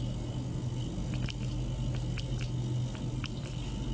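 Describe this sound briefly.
Small ultrasonic cleaning tank running with a steady low hum.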